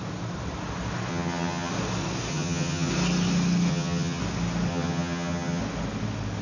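Road traffic: a passing vehicle's engine and tyre noise grows louder to a peak about halfway through, then fades back to a steady background rumble.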